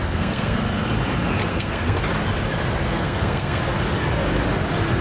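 Busy street ambience: steady traffic noise with a faint murmur of voices and a few sharp clicks.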